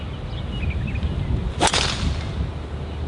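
Golf driver striking a teed-up ball: one sharp crack about one and a half seconds in.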